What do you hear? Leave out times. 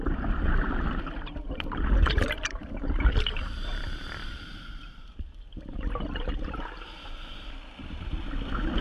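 Scuba diver breathing underwater through a regulator.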